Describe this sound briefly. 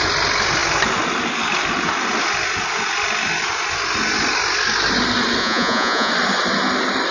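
Shantui SE90-9 excavator's diesel engine running steadily while the excavator swings and digs.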